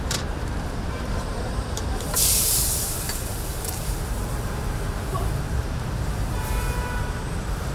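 Road traffic rumbling steadily, with a loud hiss lasting under a second about two and a half seconds in.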